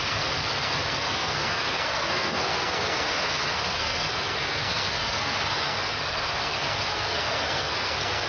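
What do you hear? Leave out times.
Sea surf washing on a rocky shore.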